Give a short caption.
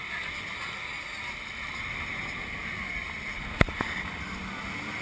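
Amphibious tour truck driving down into a river, water splashing and rushing along its hull, with wind buffeting the microphone.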